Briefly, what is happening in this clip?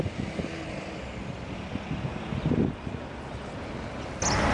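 Diesel buses running at a bus stop.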